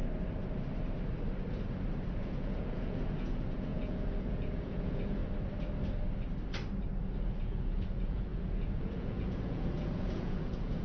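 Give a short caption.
Volvo B7R bus with a ZF EcoLife automatic gearbox driving along: a steady low diesel rumble with road noise.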